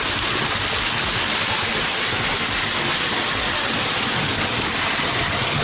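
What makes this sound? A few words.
waterfall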